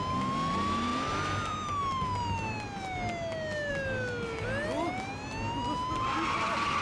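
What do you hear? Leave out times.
Police car siren wailing.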